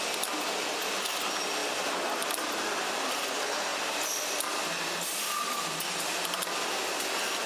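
Automatic ROPP bottle-capping machine running: a steady mechanical clatter with frequent light clicks and clinks as bottles are indexed through the star wheel and capped.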